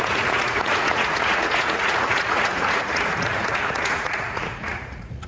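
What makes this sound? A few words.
applause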